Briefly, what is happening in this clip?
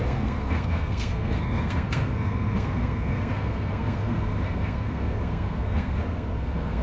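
LVS-86K articulated tram running along the track, heard from inside the car: a steady low rumble with scattered sharp clicks and knocks throughout.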